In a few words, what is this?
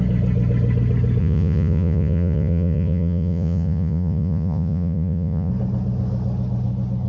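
car engine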